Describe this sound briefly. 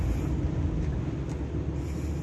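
Steady low rumble of a car driving through flood water, heard inside the cabin.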